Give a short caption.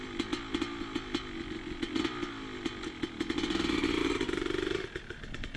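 Motocross bike engine revving and dropping back.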